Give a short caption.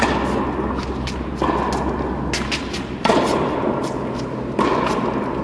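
Tennis ball being hit back and forth in a baseline rally on an indoor hard court.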